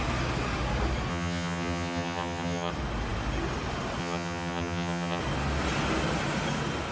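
City street traffic: a steady rumble and hiss of passing cars and buses.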